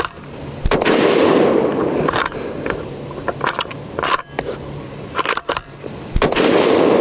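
Two shots from a Ruger American Predator Gen 2 bolt-action rifle in .223 Remington with its factory radial muzzle brake, about five and a half seconds apart, each with a long fading echo. Between them come short metallic clicks as the bolt is cycled to chamber the next round.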